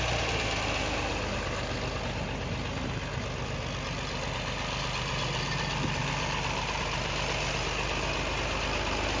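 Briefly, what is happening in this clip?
John Deere 4020 tractor's 6.6-litre six-cylinder diesel engine running steadily near idle, its note shifting a few times.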